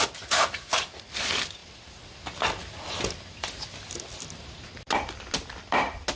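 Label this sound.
machete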